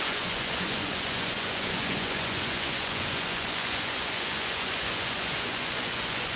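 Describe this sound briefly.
Steady rain falling during a thunderstorm.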